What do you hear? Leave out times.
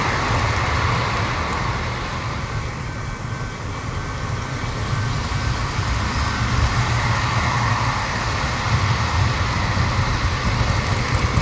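O gauge model passenger train rolling past close by: a continuous rumble and clatter of its wheels on the rails, with a low steady hum underneath.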